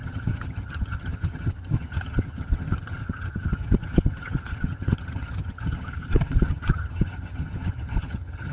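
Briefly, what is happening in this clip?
Mountain bike descending a dirt downhill trail, heard from a chest-mounted camera: wind on the microphone with a constant rattle and thudding of the bike over bumps and roots.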